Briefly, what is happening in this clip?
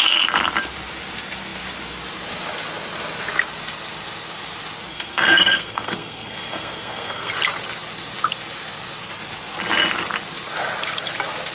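Soaked chickpeas scooped by hand out of their soaking water in a steel pot: short bursts of sloshing and chickpeas knocking against the pot, several times.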